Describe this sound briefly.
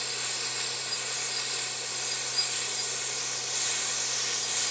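Plasma cutter gouging out the weld of an old pintle hitch: a loud, steady hiss of the plasma jet with a crackle, over a low hum.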